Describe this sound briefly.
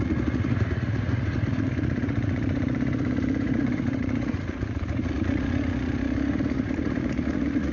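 A vehicle engine running steadily and loudly.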